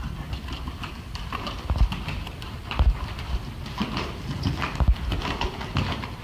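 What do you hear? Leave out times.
Hoofbeats of a ridden horse moving over sand arena footing: an uneven run of soft thuds and clicks, with a few louder low thumps.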